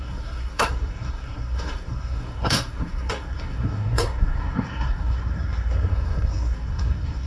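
A few sharp, irregular clicks and knocks from a Suzuki 6 hp outboard's clamp and tilt bracket as the motor is rocked and tilted on its wooden stand, over a steady low rumble.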